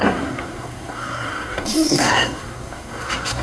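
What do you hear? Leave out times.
Light metallic clinks and knocks of a pressed steel workpiece being handled and set against an angle gauge, over a faint low hum.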